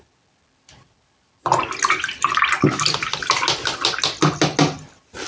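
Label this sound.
brush rinsing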